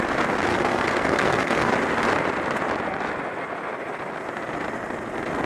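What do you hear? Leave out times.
Kart engine running flat out on an onboard microphone, its pitch rising and falling as the kart accelerates and brakes through corners, under heavy wind rush.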